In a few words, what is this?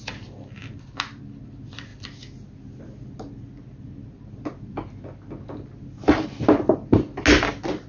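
plastic container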